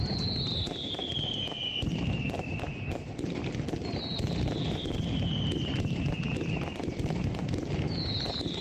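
Night mascletà fireworks: a dense, continuous crackling and banging of firecrackers. Over it come three whistling fireworks, each a falling whistle about two seconds long, roughly four seconds apart.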